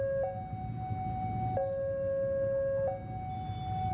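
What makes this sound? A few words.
crossing alarm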